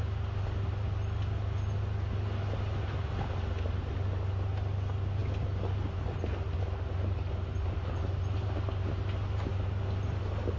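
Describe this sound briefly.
2022 Polaris General XP 4 side-by-side driving, its engine and drivetrain making a steady low drone with a faint constant hum above it.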